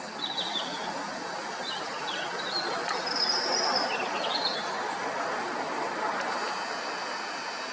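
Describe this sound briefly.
Outdoor morning ambience.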